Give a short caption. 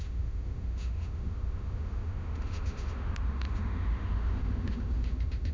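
Freight train rolling past at moderate speed: a steady low rumble from the cars.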